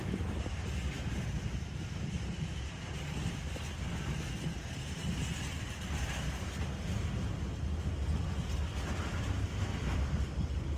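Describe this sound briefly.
Intermodal container freight wagons rolling past steadily: a continuous low rumble of wheels on rails, with scattered short knocks as the wagons pass.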